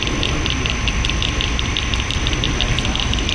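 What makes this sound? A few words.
animal calls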